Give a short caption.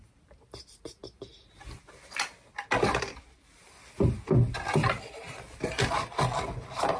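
Rustling and scraping of cosmetics packaging being handled at a table, broken by several sharp clicks and knocks, with stretches of quiet between.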